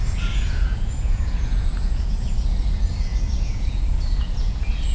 Königsheide, Berlin - forest ambience at the pond
7:00 drone, trains, frog, crows, more birds